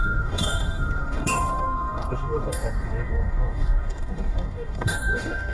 young German couple dancing on riverside sculpture
Frankfurt, Germany